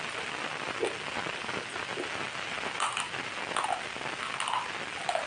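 Water dripping: about six separate drops plinking, each a short note that slides down in pitch, the loudest about three seconds in, over a light steady hiss.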